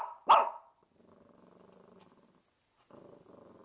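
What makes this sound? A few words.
dog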